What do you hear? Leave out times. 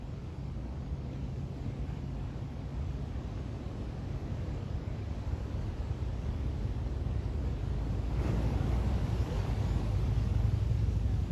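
Heavy ocean surf breaking and rushing, a dense low roar of big waves.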